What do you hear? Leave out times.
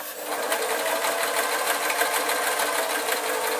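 Electric sewing machine stitching a seam.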